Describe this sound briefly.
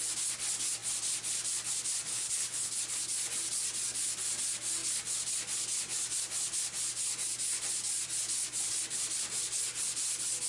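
Sandpaper rubbed by hand in quick back-and-forth strokes over body filler on a car's steel dog leg panel: a steady scratchy hiss. This is the filler being sanded smooth.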